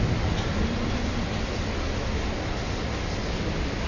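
Heavy rain falling: a steady, even hiss that holds at one level throughout.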